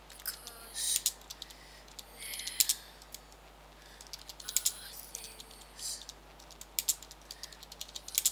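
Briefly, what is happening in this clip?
Computer keyboard typing: irregular bursts of keystrokes with short pauses between them, over a low steady hum.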